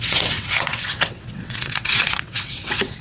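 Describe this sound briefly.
Sheet of paper being folded and creased by hand: irregular rustling, crinkling and scraping of paper against paper and the table.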